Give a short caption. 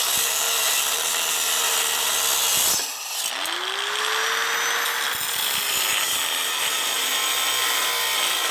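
A $15 Harbor Freight angle grinder cutting through a cast-iron exhaust manifold flange, grinding steadily, its motor pitch wavering under load.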